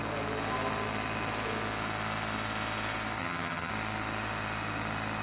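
Electric-powered large-scale RC Boeing CH-47 Chinook model hovering, its twin tandem rotors and motors running with an even, steady hum.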